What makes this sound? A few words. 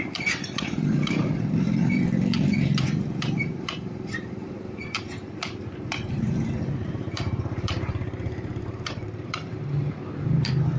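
hammer and chisel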